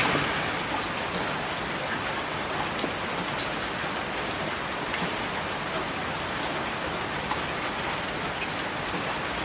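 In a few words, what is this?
rain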